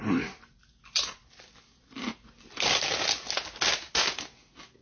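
Crunching of Doritos Sweet and Tangy BBQ tortilla chips being chewed: a run of crisp, irregular crunches, after a short hummed sound from the eater at the start.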